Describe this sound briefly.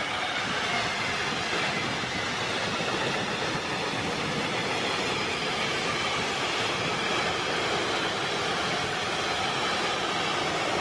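Long freight train of bogie tank wagons rolling past at speed: a steady rumble and rattle of steel wheels on the rails.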